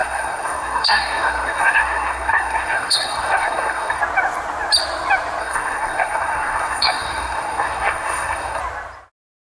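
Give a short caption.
A large flock of water birds calling all at once: a dense, continuous chatter of short, overlapping calls. A few sharper, higher notes stand out in the later part.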